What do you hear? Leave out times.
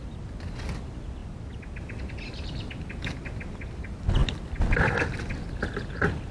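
Small songbirds at a ground feeder, European greenfinches and a European robin.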